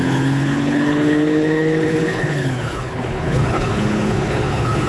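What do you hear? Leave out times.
The Porsche 914/6's 2.7-litre air-cooled flat-six, heard from inside the cabin.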